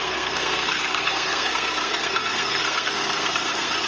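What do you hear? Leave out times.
Honda petrol engine of an Altai-007A edging saw running steadily at speed.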